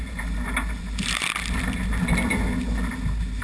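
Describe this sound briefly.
Sailing catamaran under way at speed: wind noise on the microphone and water rushing past the hulls.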